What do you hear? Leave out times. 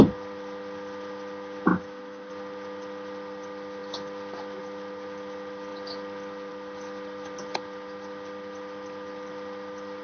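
Steady electrical hum made of several fixed tones, with scattered clicks and knocks from hand work at a table.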